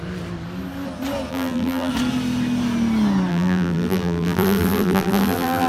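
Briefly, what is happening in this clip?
Off-road 4x4 race car's engine revving under load.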